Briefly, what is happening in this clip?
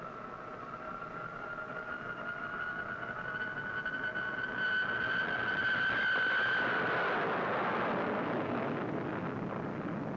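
Jet engine: a high whine that climbs slowly in pitch as it grows louder.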